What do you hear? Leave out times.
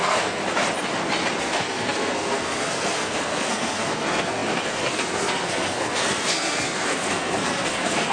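Open-top hopper cars of a freight train rolling steadily past, a continuous rumble of steel wheels with a rapid clatter of clicks as they run over the rail joints.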